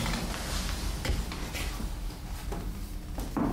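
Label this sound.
handling noise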